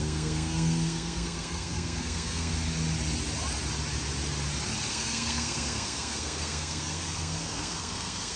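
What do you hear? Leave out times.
Street traffic on wet roads: a steady low engine rumble from passing cars and buses, with tyre hiss on the wet surface.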